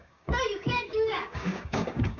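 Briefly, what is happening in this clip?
Children shouting and squealing during an indoor dodgeball game, with a ball hitting and bouncing off the floor and walls in a handful of sharp knocks.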